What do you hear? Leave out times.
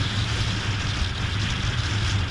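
Wind rushing over a helmet-mounted camera on a Honda Dazzler motorcycle at highway speed, with the low drone of the bike's engine underneath.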